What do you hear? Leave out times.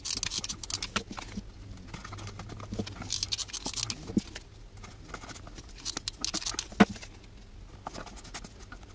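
Rustling of a non-woven plastic shopping bag being handled and cut with scissors, with scattered sharp clicks and taps of the tools.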